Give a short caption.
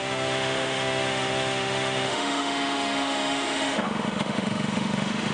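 Powered ice auger running and boring down through lake ice.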